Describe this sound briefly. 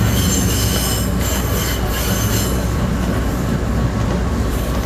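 Inside a Taiwan Railway DRC1000-series diesel railcar running on curved track: a steady low rumble of the engine and wheels.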